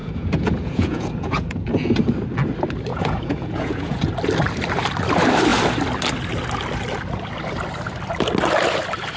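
Water splashing and sloshing against the side of a boat as a sturgeon is held in the river to revive it, with scattered knocks on the boat. Louder splashes come about five and a half and eight and a half seconds in.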